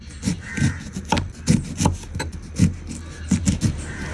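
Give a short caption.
Kitchen knife slicing a lemon into rounds on a wooden cutting board.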